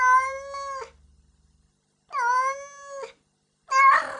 Sound effects > Animals
Cat meow early evening.
A young female cat meowing to be let out early evening.
female, meowing, cat, meow, feline, purr, purring